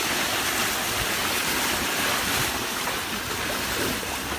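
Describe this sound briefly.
Wind and water rushing past a sailboat moving under sail, with wind buffeting the microphone.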